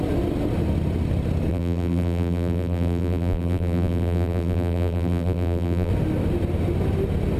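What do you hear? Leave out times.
Harley-Davidson motorcycle's V-twin engine running steadily at cruising speed, with road noise from the moving bike.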